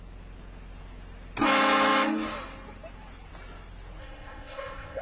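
Car-mounted train horn sounding one short, very loud blast about one and a half seconds in, several tones together.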